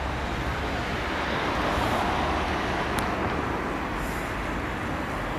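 Rushing noise of a passing road vehicle over low traffic rumble, swelling about two seconds in and then easing off, with one sharp click a little past the middle.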